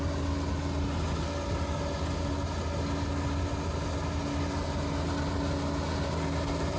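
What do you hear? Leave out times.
Liebherr PR 746 crawler dozer's diesel engine running steadily under working load, with a steady whine over the engine's hum.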